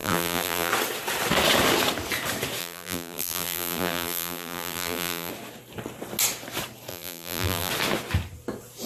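Nylon hiking backpack being handled: fabric rustling and scuffing as hands pull its drawcord and pat down the top lid, with two sharp clicks from the pack's fittings.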